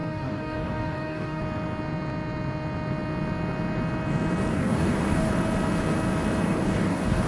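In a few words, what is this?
RC plane motor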